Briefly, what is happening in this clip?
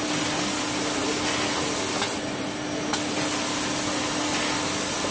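Automatic tissue paper log saw machine running.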